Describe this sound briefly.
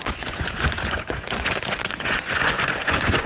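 Paper donut packaging crinkling and rustling as it is opened and handled close to the microphone.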